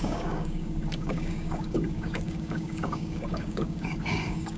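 A boat's motor running with a steady hum, with scattered faint clicks over it.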